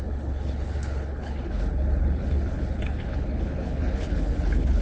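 Steady low rumble inside a car cabin, with faint small clicks and rustles over it.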